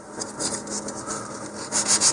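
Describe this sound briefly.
Leading edge of a balsa fin being sanded with 150-grit sandpaper on a sanding block, rounding it off.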